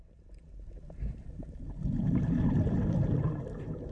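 Water churning and bubbling around an underwater camera, a rough, low rush that builds to its loudest about two seconds in and eases near the end.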